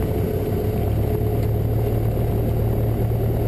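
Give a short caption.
Cessna 172 Skyhawk's piston engine and propeller running steadily, heard from inside the cabin.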